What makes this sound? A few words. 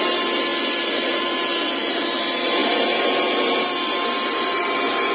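handheld vacuum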